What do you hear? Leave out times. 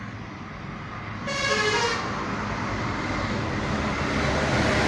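Road traffic.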